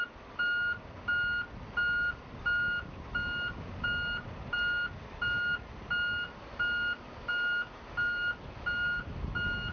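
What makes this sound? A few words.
backup alarm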